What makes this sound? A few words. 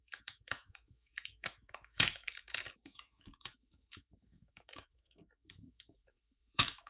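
adhesive pull tab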